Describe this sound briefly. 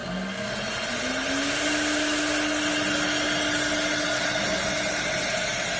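Electric spindles of a three-spindle CNC router running over cutting noise, with a steady whine.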